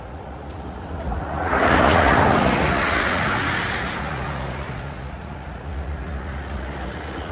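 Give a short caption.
A vehicle passing on the highway.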